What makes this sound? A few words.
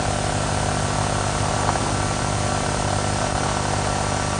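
camcorder noise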